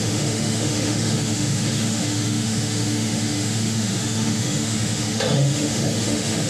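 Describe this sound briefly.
Food frying in a large wok of hot oil, a steady sizzle, with a utensil stirring it and knocking against the pan now and then. A steady low hum runs underneath.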